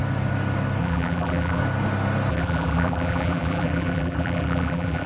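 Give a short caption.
Honda four-stroke outboard motor running steadily with the boat underway.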